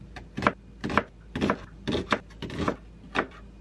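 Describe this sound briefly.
Knife slicing bell peppers on a plastic cutting board.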